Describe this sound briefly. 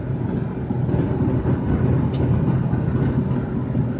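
Car engine and tyre noise heard from inside the cabin while driving at road speed: a steady low drone whose engine note shifts in pitch a few times.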